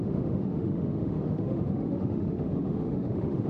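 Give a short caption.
Steady, deep rushing cabin noise inside an Embraer 190 airliner in flight: its GE CF34-10E turbofan engines and the airflow over the fuselage, even and unbroken.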